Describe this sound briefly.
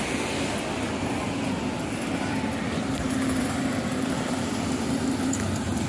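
Road traffic: motorbike and scooter engines and cars running steadily on a busy street, with an even low engine hum.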